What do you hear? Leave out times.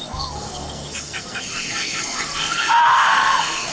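Fox calls.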